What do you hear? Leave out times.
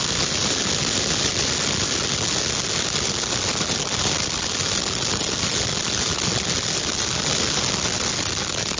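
Ground firework fountain spraying: a steady loud hiss thick with crackling.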